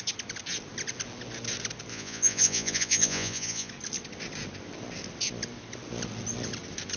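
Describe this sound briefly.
Ruby-throated hummingbirds chipping and twittering in quick, very high-pitched bursts as they jostle at the feeders.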